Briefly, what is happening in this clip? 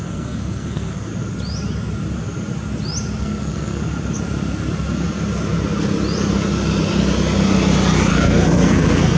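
A motor vehicle passes.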